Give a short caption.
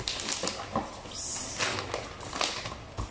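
Wrapping paper rustling and crinkling as it is folded and pressed around a large cardboard carton, with irregular light knocks from handling the box.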